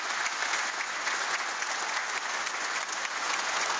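Large audience applauding: a dense, steady round of clapping that follows the end of a speech.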